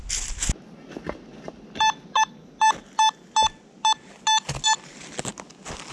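Nokta Makro Simplex metal detector giving about eight short, identical mid-pitched beeps over some three seconds, one on each sweep of the search coil: the detector signalling a metal target in the ground. A second of rustling comes before the beeps.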